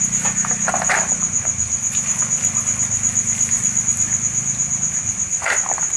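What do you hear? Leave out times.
Crickets chirping in a steady, fast high trill over a low steady hum, with a few sharp clinks of a metal spoon against a wok as rice is scooped out.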